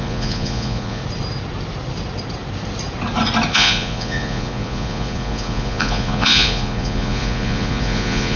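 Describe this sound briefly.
Steel bar clinking against the screw clamp of a tyre vulcanizing press as the clamp is turned and tightened.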